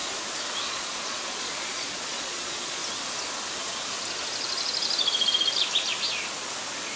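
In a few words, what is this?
bird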